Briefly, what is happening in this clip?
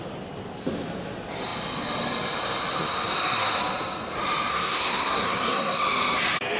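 A pneumatic air tool whining with a rushing hiss.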